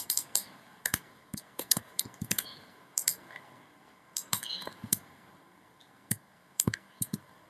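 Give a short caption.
Computer keyboard typing and mouse clicks, in short irregular bursts of keystrokes with pauses between them.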